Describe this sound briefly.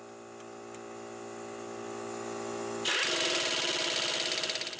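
Pneumatic air ratchet running in rapid-clicking bursts as it tightens brake caliper bolts.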